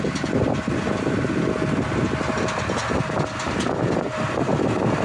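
Tractor engine working under load, pulling a large multi-furrow reversible plough through stubble: an uneven rumble with irregular knocks and rattles, heard from a vehicle driving alongside.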